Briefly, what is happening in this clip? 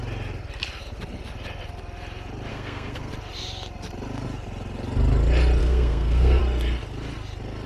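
Honda Trail 125's single-cylinder four-stroke engine revving up and easing off again and again as the bike slides around on snowy grass, with a few sharp knocks in between.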